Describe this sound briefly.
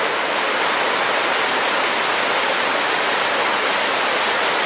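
Steady rush of water in a mountain gorge, an even unbroken noise that holds at the same level throughout.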